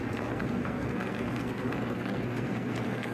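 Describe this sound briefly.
HO scale model steam locomotive running on its track: a steady motor hum with rapid clicking of its wheels on the rails.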